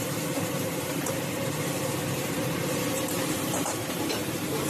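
Steady roar of a commercial wok stove, over which a metal ladle scrapes and taps against a steel wok a few times as fried rice is stirred.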